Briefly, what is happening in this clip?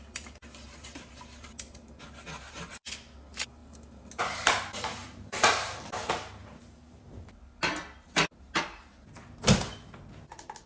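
Household handling sounds: a string of clinks, taps and knocks of kitchenware and dishes, with a steady low hum underneath for most of the time.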